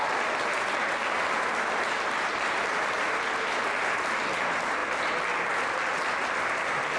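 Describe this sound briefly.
Crowd clapping and cheering.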